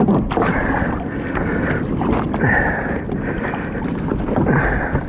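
Splashing and scattered knocks of a large Spanish mackerel being dragged by the tail over the side of a plastic fishing kayak, with wind buffeting the microphone.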